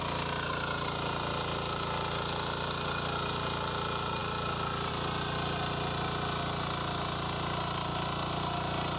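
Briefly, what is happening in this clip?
Shrachi power weeder's single-cylinder engine running steadily under load while its rotary tines churn through the soil.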